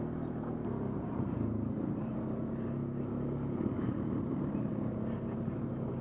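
ATV engine running steadily under way, with small changes in engine speed.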